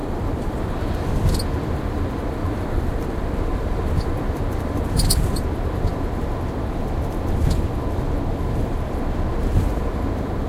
Inside Car on Motorway
A field recording of the interior of a car driving on a motorway recorded on a Zoom H8
GSPARRY, Zoom H8
cars, driving, inside